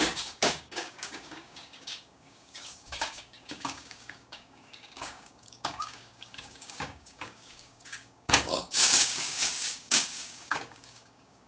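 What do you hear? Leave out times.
Knocks, clacks and clatter from setting up a portable gas stove.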